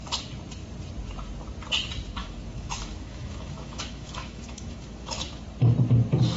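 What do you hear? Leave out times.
Soapy hands rubbing together, with faint wet clicks and squelches.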